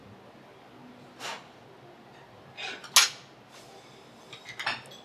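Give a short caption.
Dishes and utensils clinking and knocking in a series of short, sharp taps.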